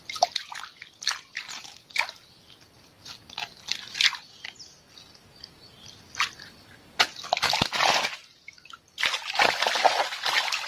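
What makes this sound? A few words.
water splash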